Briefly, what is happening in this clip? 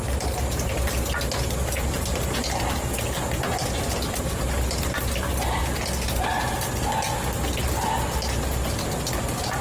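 Rain dripping: irregular drops tapping on nearby surfaces as scattered sharp clicks, over a steady low hum.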